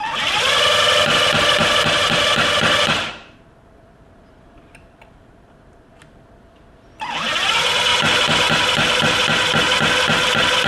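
National EZ6605 cordless impact driver run twice: each time the motor whines up in pitch, and about half a second in its hammer mechanism starts knocking, with sharp regular blows about four or five a second, until the trigger is released.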